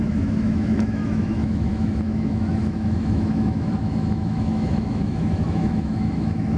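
Boeing 767-300 cabin noise during the takeoff climb, just after liftoff: the jet engines at takeoff thrust give a steady, loud low roar with a held hum.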